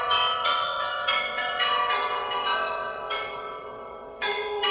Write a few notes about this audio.
Église St-Christophe - Tourcoing, Carillon, Maitre carillonneur : Mr Michel Goddefroy